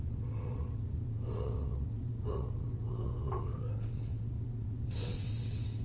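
Steady low electrical hum on a room recording. Over it come a few faint breath sounds, then a louder hissing breath near the end lasting just under a second.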